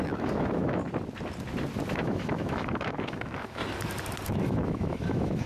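Wind buffeting the camera microphone: an irregular rumble that rises and falls in gusts.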